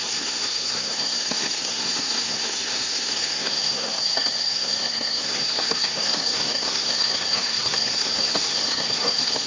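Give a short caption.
Makita 18V cordless drill running steadily, turning a grain auger inside PVC pipe, with a thin high motor whine over the hissing rush of grain scraping up the pipe and pouring into a galvanised metal bin.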